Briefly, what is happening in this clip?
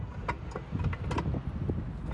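Keys jangling, with a series of sharp metallic clicks and knocks from a lock and a door being worked, over a steady low background rumble.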